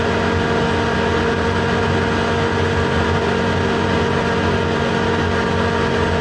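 Steady electrical hum made of several constant tones over a faint hiss, with no changes or separate events.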